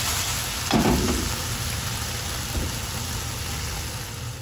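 Green pepper and bacon sizzling in a nonstick frying pan as they are stir-fried, with a single knock about a second in. The hiss eases off slightly near the end.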